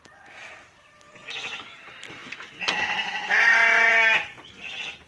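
A sheep bleating: one loud, long, wavering bleat about three seconds in, lasting about a second and a half.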